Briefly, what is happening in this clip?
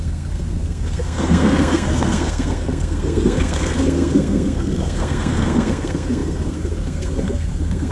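Sea waves washing against a rocky shore in several surges.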